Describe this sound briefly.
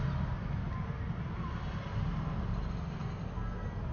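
Steady low rumble of background noise.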